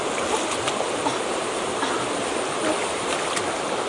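Small stream running steadily over shallow ground, with a few faint snaps and rustles from leafy plants being picked by hand.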